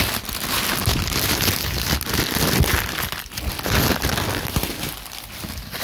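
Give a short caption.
A thin plastic shoe bag crinkling and rustling as it is handled.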